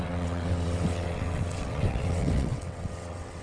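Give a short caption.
Large radio-controlled P-47 Thunderbolt model plane flying overhead: the steady hum of its motor and propeller, holding one pitch.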